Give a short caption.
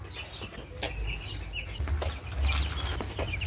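A flock of young broiler chicks peeping in many short, high chirps, with scattered sharp clicks among them and a low rumble in places. This is the odd sound that farmers often take for chronic respiratory disease, which this farmer holds it is not, and which he finds most common in hot weather.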